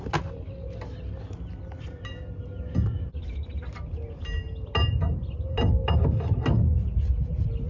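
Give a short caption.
Steel spring bars of a weight-distribution trailer hitch clinking and clanking against the hitch head as they are fitted.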